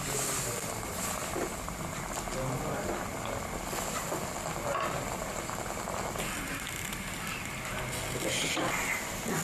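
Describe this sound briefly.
Instant noodles sizzling and bubbling in broth in a wok, stirred with a wooden spatula that knocks sharply against the pan a few times.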